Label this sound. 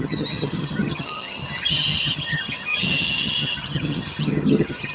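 bird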